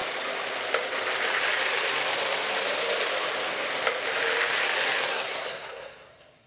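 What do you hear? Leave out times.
LEGO 60198 Cargo Train running fast on plastic track.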